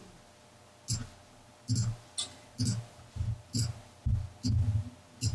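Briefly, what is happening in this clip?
Computer mouse clicking: about a dozen faint, irregularly spaced clicks, some in quick pairs.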